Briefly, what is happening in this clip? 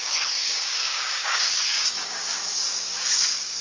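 Compressed-air blow gun hissing as dust is blown off the primed sheet-metal truck bed, the blast rising and falling in strength.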